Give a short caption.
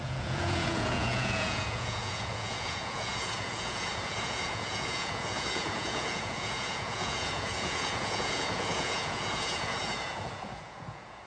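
Class 66 diesel freight locomotive approaching and passing.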